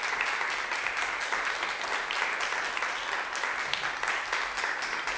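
A small audience applauding, a steady stream of many hand claps.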